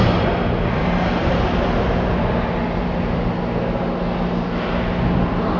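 Ice rink ambience during a hockey game: a steady low hum and even background noise, with one sharp crack right at the start and a brief high steady tone near the end.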